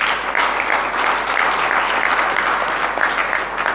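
An audience clapping. It starts suddenly and dies away near the end.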